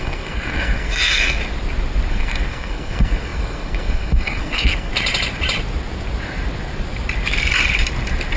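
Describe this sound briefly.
Footsteps and rustling on dry debris and brush, with wind noise on a head-mounted camera.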